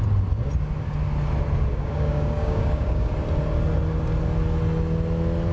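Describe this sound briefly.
Mazda MX-5 Mk1's four-cylinder engine being driven hard on track.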